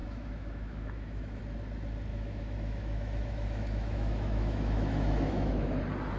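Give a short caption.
Airbus A380 on final approach passing low overhead.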